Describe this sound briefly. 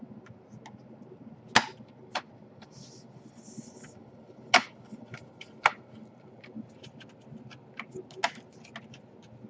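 Irregular sharp plastic clicks and snaps from the Asus G53S's palmrest cover as it is pressed down and its clips seat into the laptop base.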